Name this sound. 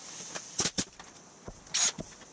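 rivet gun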